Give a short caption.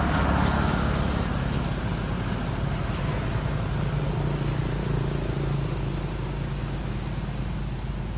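Road traffic: a steady low engine rumble.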